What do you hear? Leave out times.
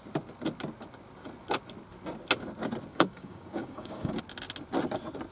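Irregular plastic clicks, taps and scraping from the dashboard air-vent trim of an Audi A6 C7 as a thin plastic card is worked into the gap around the vent and the vent is pressed and levered.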